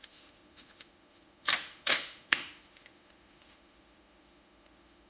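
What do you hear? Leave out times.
Austrian M17 trench knife pushed into its steel scabbard: a few light scraping clicks.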